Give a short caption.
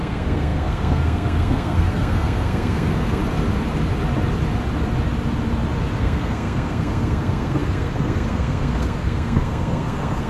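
Long metro-station escalator running, heard from its steps while riding up: a steady low rumble and hum of the step drive.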